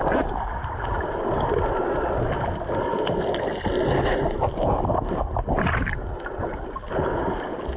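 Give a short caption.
Muffled underwater sound picked up by a submerged camera: water sloshing and gurgling around the housing.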